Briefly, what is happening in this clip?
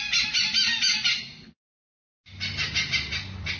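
Hornbills calling.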